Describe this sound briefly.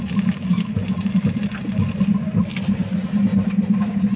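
Steady low hum with scattered light clicks and taps.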